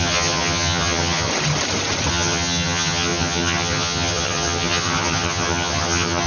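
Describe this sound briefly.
Steady rain falling, heard as an even hiss.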